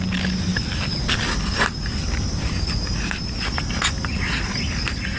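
A few sharp clicks and knocks from a sheathed hatchet being strapped onto a nylon backpack, its buckles and straps handled. Under them, a steady high insect drone.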